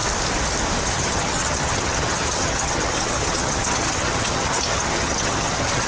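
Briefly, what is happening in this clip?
Steady rain pouring onto a surface, with water splashing from overflowing gutters and many individual drops ticking.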